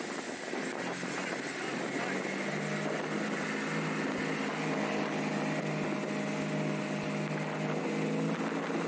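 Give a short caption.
A 1986 Ski Supreme ski boat's 351 Windsor Ford small-block V8 inboard running under way, with wind and water noise.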